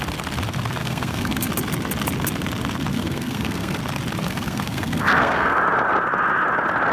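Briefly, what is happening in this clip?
Heavy wind buffeting on the microphone at the open door of a skydiving jump plane, with the aircraft's engine underneath.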